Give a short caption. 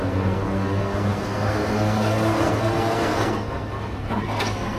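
Iyotetsu city tram (car 68) approaching and pulling in to a stop, its running noise growing louder over a steady low hum.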